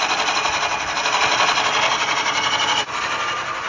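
Vertical milling machine running, its end mill cutting the welded-over metal of a Harley-Davidson JD cam gear chest. It is a steady, dense machining noise with a short drop about three seconds in.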